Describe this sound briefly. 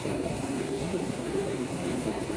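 Compact combined rice milling machine running steadily: a continuous, even mechanical hum of its motors and milling sections, with a hiss over the top, as milled rice comes out.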